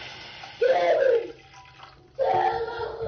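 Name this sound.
water pouring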